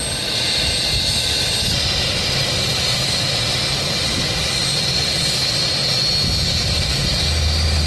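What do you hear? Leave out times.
Marine One presidential helicopter running on the ground, its turbine engines giving a steady high whine.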